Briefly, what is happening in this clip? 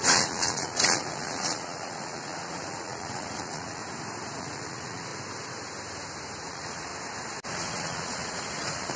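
Large knife chopping into bamboo.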